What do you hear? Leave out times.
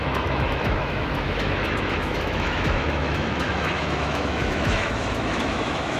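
Embraer KC-390's twin IAE V2500 turbofan engines as the transport flies low past on landing approach, gear down: a steady rush of jet noise with a faint whine sliding down in pitch as it passes.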